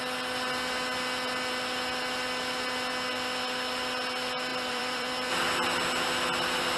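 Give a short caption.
Brushless electric motor and propeller of an FX-61 flying wing, whining steadily in a climb at about 80% throttle.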